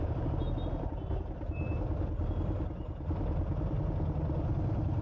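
Motor vehicle engine running steadily under road noise, a loud low rumble.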